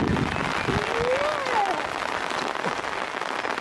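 Rain pattering on an umbrella close overhead: a dense, steady crackle of many small drop ticks.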